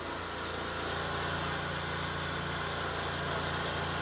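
Dafra Citycom 300i scooter's single-cylinder engine running steadily on its stand, driving the rear wheel. The sound is smooth, and the wheel now turns without jumping, the seized bearing on the axle having been sorted out.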